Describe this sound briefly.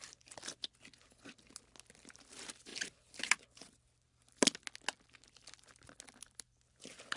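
Hands squeezing and working slime close to the microphone, making irregular sticky squishes and small pops in uneven clusters.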